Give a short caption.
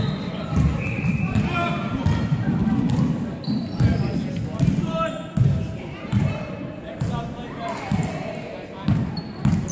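Indoor basketball game in a large, echoing gym: a ball bouncing repeatedly on the hardwood court and sneakers giving short high squeaks, with players' voices calling out now and then.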